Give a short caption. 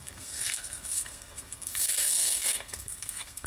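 Brown kraft-paper envelope rustling and crinkling as hands handle and open it, in short bursts with a few light clicks.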